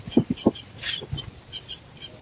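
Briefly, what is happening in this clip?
Scattered light metallic clicks and clinks of pushrods and rocker arms being handled and fitted on a Ford Cleveland V8's cylinder head.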